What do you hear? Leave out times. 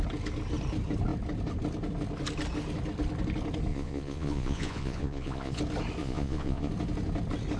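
Boat engine running at a steady hum, under a low rumble of wind and water, with a few scattered clicks.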